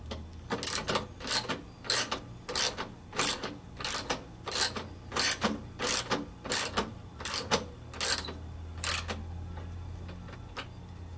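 Socket wrench ratchet clicking as it tightens a lawn mower wheel nut. There are about a dozen strokes at about three every two seconds, each back-swing a quick run of pawl clicks. They stop about eight and a half seconds in, once the nut is snug.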